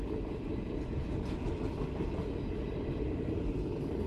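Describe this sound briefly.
Intermodal freight train passing close by, its wheels rumbling and clicking over the rail joints.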